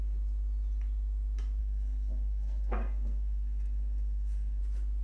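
A few faint pencil scratches and light taps on a wooden block during marking out, over a steady low hum.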